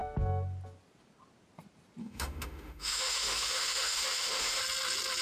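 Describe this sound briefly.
Small yellow plastic DC gear motor with a wheel, running on 6 V: a steady whirring of the motor and its plastic gearbox with a steady whine.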